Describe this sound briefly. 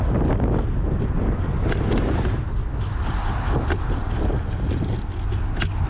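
Wind rumbling on the microphone of a moving bike, with frequent sharp clicks and rattles from riding over the road.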